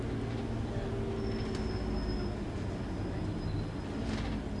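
Double-decker bus driving, heard from the upper deck: steady low engine and road rumble, with a faint high whine that comes in partway through.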